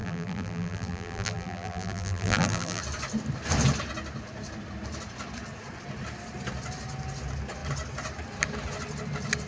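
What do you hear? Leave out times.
Scania K360IB coach's diesel engine and drivetrain running while cruising, heard from inside the cabin: a steady low drone with a faint whine that drifts down and back up in pitch.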